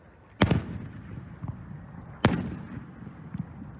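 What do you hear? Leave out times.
Hobbyist-made aerial firework shells bursting.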